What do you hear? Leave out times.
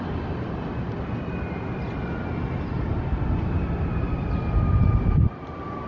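Nankai 8300 series electric train slowing into a station: wheels rumbling on the rails while the traction motor whine, in several tones, slides slowly down in pitch as it brakes.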